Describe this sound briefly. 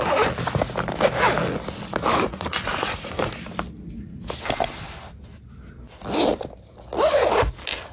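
Zippers on small pouches being pulled open and shut, with irregular thunks, clicks and rustling as plastic travel bottles and pens are handled and packed.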